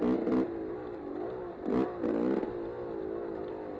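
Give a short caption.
Dirt bike engine on a trail ride, its pitch rising and falling as the throttle is opened and eased off over and over.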